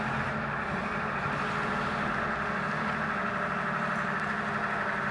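M548 tracked carrier's General Motors 6V53 two-stroke V6 diesel running steadily at low revs as the vehicle creeps forward on its tracks.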